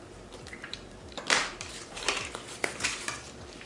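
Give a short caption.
Glass items clinking and knocking against a hard surface as they are handled and set down: about half a dozen separate knocks.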